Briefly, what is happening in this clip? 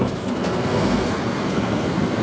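Small fishing boat's engine running steadily.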